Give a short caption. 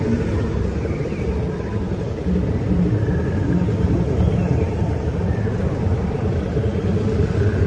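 A deep, steady rumbling drone with faint wavering whistle-like tones drifting above it: a 'sound of space' ambient recording, which the uploader presents as a spacecraft's electromagnetic signals converted into audible sound.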